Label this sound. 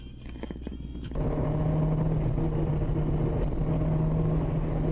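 car crash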